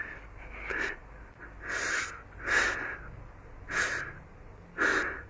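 A man sobbing without words: about six short, breathy gasps and sniffs, roughly one a second.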